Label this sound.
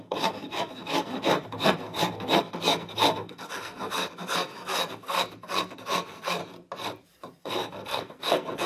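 rasp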